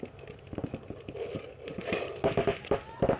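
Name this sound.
paintball marker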